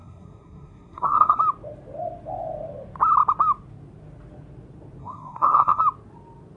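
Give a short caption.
Zebra dove (perkutut) cooing in rapid trilled phrases.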